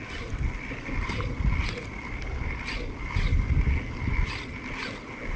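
Spinning reel being cranked to retrieve a spinner lure, a faint steady whine with a light tick about twice a second. Low gusts of wind rumble on the microphone.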